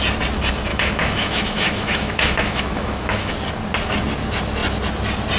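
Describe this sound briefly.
Chalk writing on a chalkboard.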